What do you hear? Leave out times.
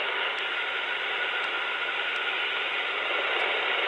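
In-flight noise of a Revo weight-shift trike, its engine, propeller and wind, picked up through the cockpit intercom as a steady hiss with no highs. A faint tone in the noise drifts slowly lower.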